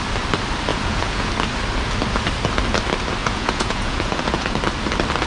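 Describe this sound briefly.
Heavy rain falling steadily, with many sharp raindrop hits close by.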